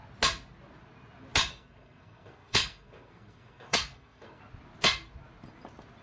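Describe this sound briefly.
Hammer blows on a steel drift driving the worn bush out of a tractor pedal's pivot boss.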